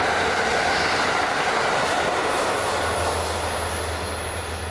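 An Amtrak train of stainless-steel Amfleet passenger coaches passing close at speed, with a loud, steady rush of wheels on rail. The noise starts to fade near the end as the last car clears.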